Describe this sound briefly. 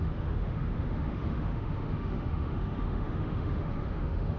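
Steady road noise inside a car cruising on a highway at about 70 mph: tyre and wind noise, strongest in the low end and unchanging throughout.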